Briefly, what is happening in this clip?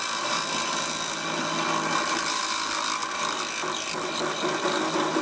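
Drill press running a step drill bit that cuts a hole through a copper disc: a steady motor hum under the noise of the bit in the metal.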